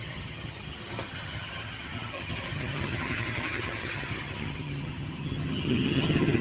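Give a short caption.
A passing motor vehicle's engine.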